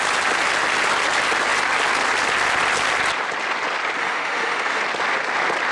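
Large audience applauding steadily, a dense patter of many hands clapping; it drops slightly in level a little over halfway through.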